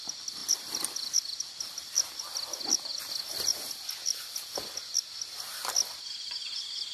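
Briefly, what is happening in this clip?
Night insects chirping in a steady high chorus, with frequent rustles and clicks of camping gear being handled.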